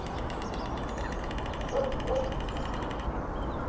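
White storks clattering their bills: a fast, even rattle of about ten clacks a second that stops about three seconds in, over a steady low background rumble.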